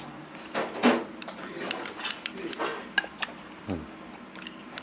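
Spoon and chopsticks clicking and clinking against a ceramic ramen bowl and a small saucer during eating, in many short sharp taps. There is a louder, noisier eating sound about a second in.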